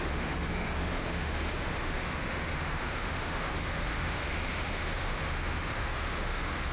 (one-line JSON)
{"title": "Beitou Library, Taipei City - Beitou Library", "date": "2012-10-26 15:31:00", "latitude": "25.14", "longitude": "121.51", "altitude": "26", "timezone": "Asia/Taipei"}